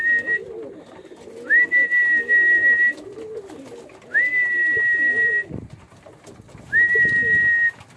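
Many fancy pigeons cooing together in their loft, the calls overlapping and wavering. Over them a high, steady whistle-like tone slides up quickly and holds for about a second, repeating about every two and a half seconds.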